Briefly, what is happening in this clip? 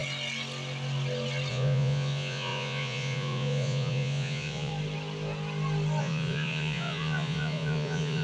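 Mud bog truck's engine running hard at high, steady revs as it drives through the mud pit.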